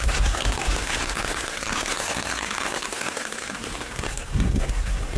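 Rain falling on a tent's fabric, heard from inside the tent as a dense hiss of many separate drop hits. Wind gusts rumble on the microphone at the start and again near the end.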